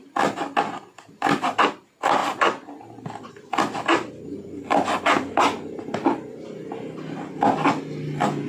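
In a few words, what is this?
knife chopping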